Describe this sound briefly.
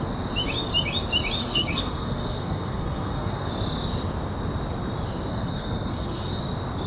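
Woodland ambience of steady insect trilling over a low hiss, with a bird giving two quick runs of short falling chirps.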